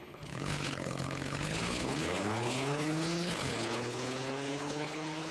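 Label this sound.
car engines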